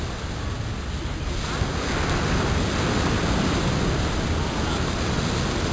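Ocean surf breaking on a sandy beach: a steady wash of waves that swells louder about two seconds in as a wave crashes and runs up the shore.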